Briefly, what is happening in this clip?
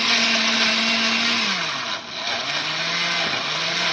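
Countertop blender running as it blends blackberries into juice.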